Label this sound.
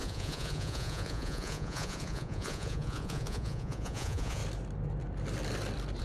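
tissue paper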